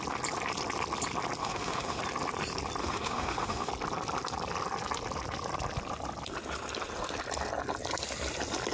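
Liquid bubbling steadily at a boil in a cooking pot, with scattered small clicks and a louder knock about eight and a half seconds in.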